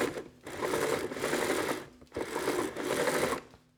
Sound effects > Objects / House appliances
250726 - Vacuum cleaner - Philips PowerPro 7000 series - Pulling power cable
7000, aspirateur, cleaner, FR-AV2, Hypercardioid, MKE-600, MKE600, Powerpro, Powerpro-7000-series, Sennheiser, Shotgun-mic, Shotgun-microphone, Single-mic-mono, Tascam, Vacum, vacuum, vacuum-cleaner